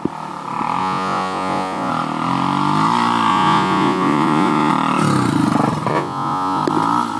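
160cc twin-exhaust pit bike's single-cylinder four-stroke engine revving up and down on the throttle, growing louder as the bike comes close and passes. A sharp knock sounds near the end.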